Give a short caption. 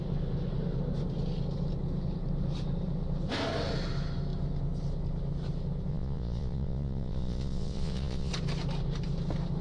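Steady low engine drone heard from inside the cabin of a large vehicle as it stands or creeps in traffic.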